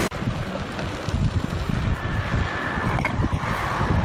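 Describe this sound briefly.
Steady outdoor background noise with a few light knocks from concrete paving blocks being set by hand on sand.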